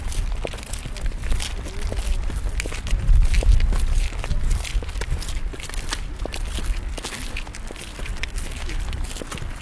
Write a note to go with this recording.
Recorded with a Zoom H4N Pro, pointed at the ground while walking together with 17 other people, A sonic walk and deep listening to Kalamaja - organised by Kai Center & Photomonth, Tallinn on the 3rd of November 2019. Elin Már Øyen Vister in collaboration with guests Ene Lukka, Evelin Reimand and Kadi Uibo. How can we know who we are if we don't know who we were?... History is not the story of strangers, aliens from another realm; it is the story of us had we been born a little earlier." - Stephen Fry